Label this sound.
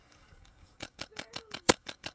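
airsoft gun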